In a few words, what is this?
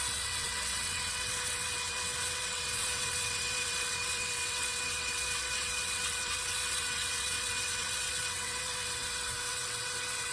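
rotary tool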